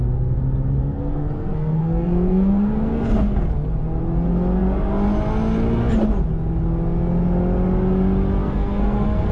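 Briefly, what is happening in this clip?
Tuned wagon's engine, heard from inside the cabin.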